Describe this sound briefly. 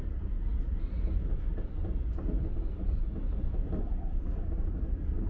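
Rubber-tyred suspended monorail car of the Shonan Monorail running along its track, heard from inside the front cab: a steady low rumble of running gear and motors, with a few light knocks.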